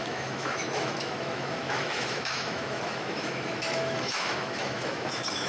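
A metal spoon clinking and knocking against a ceramic soup bowl, several short, sharp knocks spread irregularly over a steady background noise.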